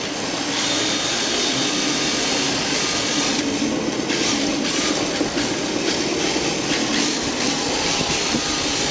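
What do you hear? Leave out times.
Onboard sound of a rear-wheel-drive RC drift car on a Re-R Hybrid chassis: its electric motor and drivetrain whining, the pitch rising and falling with the throttle, over the steady hiss of its tyres sliding on the smooth track surface.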